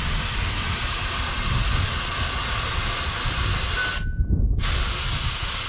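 Air hissing steadily out of a 4WD tyre through a dial-gauge tyre deflator on the valve stem, letting the pressure down from about 40 psi toward 20 psi for soft sand. The hiss stops briefly about four seconds in, with a short thin whistle just before, then starts again.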